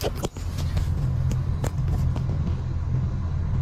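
A few sharp clicks and knocks from hands handling the scooter's parts in the first half second, and another click just before two seconds in, over a steady low hum.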